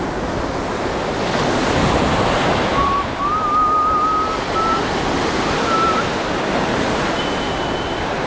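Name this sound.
ocean surf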